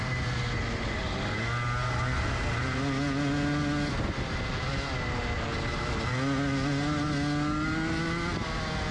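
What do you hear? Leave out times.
Rotax Junior Max kart's 125cc single-cylinder two-stroke engine, heard from onboard, revving up in long rising sweeps and dropping back again and again as the kart accelerates along the straights and lifts off for the corners.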